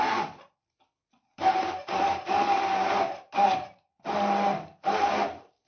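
Hand-held stick blender running in a jug of pear pieces and water, its motor whining at a steady pitch. It stops for about a second, then is switched on and off in six short bursts.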